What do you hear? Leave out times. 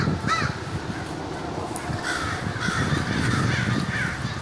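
A large flock of American crows gathering to roost, many birds cawing at once in quick runs of harsh caws.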